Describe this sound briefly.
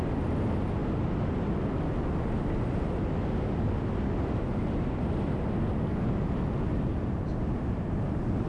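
City bus travelling at steady road speed: a constant low rumble of engine and tyres on the road.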